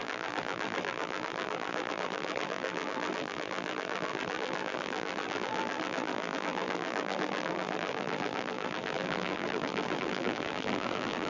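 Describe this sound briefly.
Two Vale of Rheidol narrow-gauge 2-6-2T steam tank locomotives working double-headed, their rapid exhaust beats growing louder as the train approaches.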